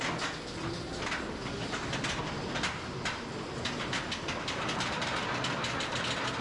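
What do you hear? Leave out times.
SheiKra dive coaster train being hauled up its chain lift hill.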